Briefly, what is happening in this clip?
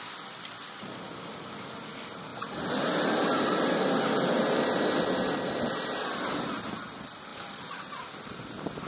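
Wet concrete pouring down a ready-mix truck's chute and spreading over the slab, a steady rushing like rain, over the truck running.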